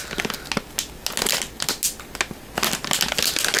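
A sealed resealable popcorn bag crinkling and crackling in the hands, irregularly, as it is tugged at in an unsuccessful attempt to pull it open.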